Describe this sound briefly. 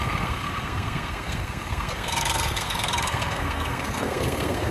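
Belarus MTZ tractor's diesel engine running steadily under load while towing a heavily loaded cassava trailer.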